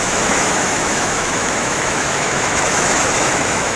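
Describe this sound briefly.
Ocean surf washing onto a beach, rising and easing in slow swells.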